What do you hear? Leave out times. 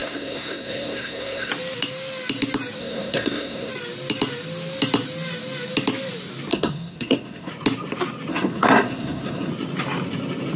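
Hand chisel cutting a round recess into a weathered wooden slab.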